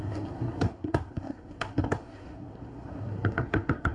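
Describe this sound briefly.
Metal spoon knocking and scraping against a plastic container while peanut butter is stirred into oatmeal: a few scattered knocks.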